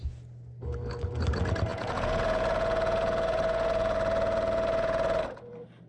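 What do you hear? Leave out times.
Brother PQ1500SL high-speed straight-stitch quilting machine stitching in bursts during free-motion quilting.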